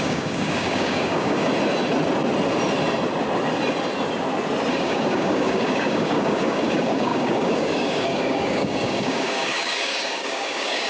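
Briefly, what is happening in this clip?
Mixed freight train's tank cars and boxcars rolling past close by: steady rumble of steel wheels on the rails with high metallic squealing from the wheels.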